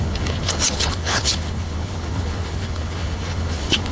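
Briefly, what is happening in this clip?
Craft knife cutting card stock on a cutting mat, with the paper card rustling as it is turned.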